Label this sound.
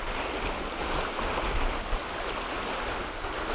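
waves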